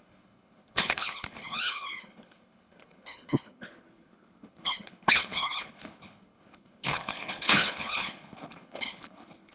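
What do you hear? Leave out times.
A puppy chewing a rubber squeaky ball.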